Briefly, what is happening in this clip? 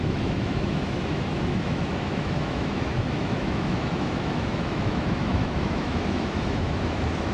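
Steady wind rushing over the microphone, a continuous even roar with no distinct events.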